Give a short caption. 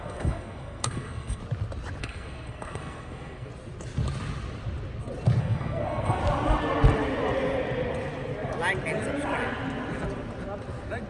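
Badminton doubles rally: repeated sharp racket strikes on the shuttlecock and quick footfalls on the court, in a large sports hall.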